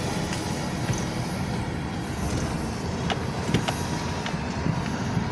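Steady engine and road noise heard from inside the cab of a vehicle driving slowly, with a few faint clicks.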